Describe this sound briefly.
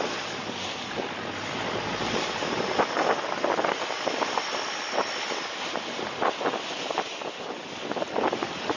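Wind rushing over the microphone and water splashing along the hull of a moving longtail boat.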